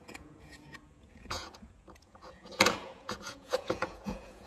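Irregular plastic clicks and knocks as a transformer toy's limbs and body are moved and set down on a table, about eight sharp clicks in the latter half.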